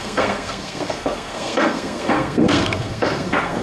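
A few short knocks and scrapes of small objects being handled on a table, the loudest about two and a half seconds in.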